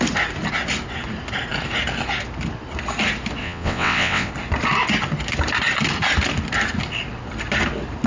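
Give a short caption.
A small short-muzzled dog panting hard as it plays, with many short knocks and clatters scattered through as it jumps at the tetherball and its plastic pole base.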